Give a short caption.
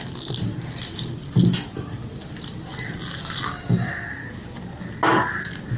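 A hand mixing and squeezing damp rice flour in a stainless steel bowl as boiling water is worked in for dough: faint, irregular soft crunching and rustling.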